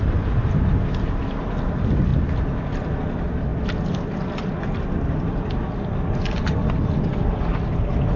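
Steady low rumble of a fishing boat at sea, with faint scattered clicks.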